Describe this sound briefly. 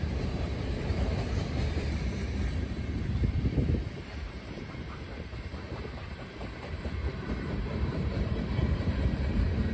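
Freight train's covered hopper cars rolling past close by: a steady, loud low rumble of steel wheels on rail with clickety-clack over the joints.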